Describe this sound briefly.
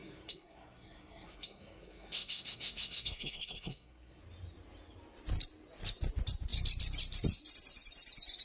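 Olive-backed sunbird singing.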